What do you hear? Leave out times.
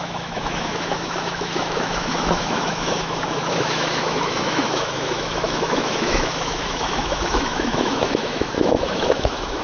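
Small waves lapping on a sandy shoreline, with a steady hiss of water and light wind.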